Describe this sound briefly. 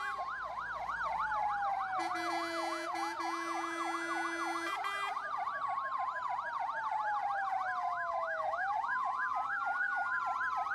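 Several fire engines sounding their sirens together: slow rising-and-falling wails overlap a fast yelping sweep.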